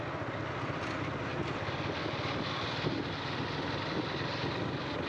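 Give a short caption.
Motorcycle riding along a road, its engine drone mixed with wind rushing past the microphone.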